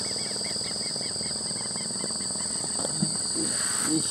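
Insects keeping up a steady, high-pitched shrill, with a bird's quick repeated chirps over it at the start.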